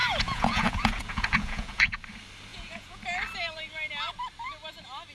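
A woman's long, held scream lasting about a second, sliding down as it ends, then wind buffeting the microphone, with short squeals and laughs near the end, high on a parasail behind a tow boat.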